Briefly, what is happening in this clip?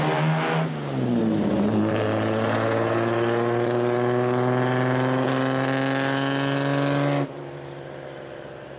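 Engines of 1950s open sports racing cars accelerating hard through the gears. The pitch climbs and drops back at each upshift, over and over.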